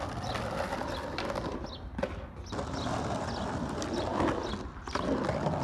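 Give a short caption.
Skateboard wheels rolling on rough asphalt, the rumble swelling and fading as skaters pass, broken by several sharp clacks of boards hitting the ground.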